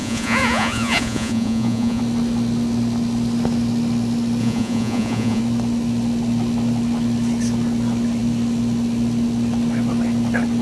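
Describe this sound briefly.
Newborn puppy squealing.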